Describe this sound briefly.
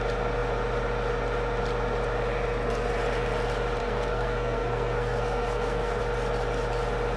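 Steady electrical hum and hiss from bench equipment: a low mains hum with a constant mid-pitched tone above it, and a few faint small clicks.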